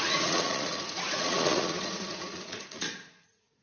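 Citizen Udyog sewing machine stitching a blouse seam at speed, running steadily with a low hum. It stops about three seconds in, then gives a couple of short runs near the end.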